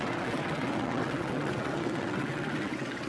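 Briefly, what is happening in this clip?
Vibrating conveyor feeding a Skorpion 350EB wood chipper, running steadily under a load of wood offcuts.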